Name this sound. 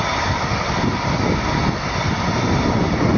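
freight train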